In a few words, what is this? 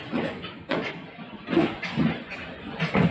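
computer case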